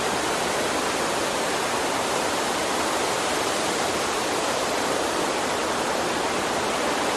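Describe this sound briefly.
Steady, even rushing noise like running water, with no breaks or changes.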